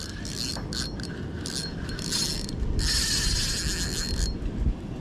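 Spinning reel being cranked to wind in line: a few short whirring turns of the handle, then one longer steady wind about three seconds in.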